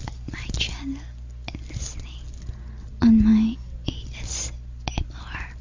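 Soft close-mic ASMR whispering with scattered small mouth clicks, and one brief hummed voice sound about two-thirds of the way in.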